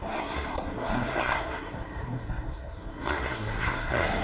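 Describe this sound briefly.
Hillclimb motorcycle engine at full throttle up a steep dirt hill.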